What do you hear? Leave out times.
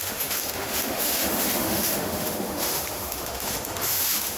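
A person running through dry bush: irregular hurried footfalls on leaf litter and undergrowth, with brushing and rustling of clothing and backpack close to the microphone.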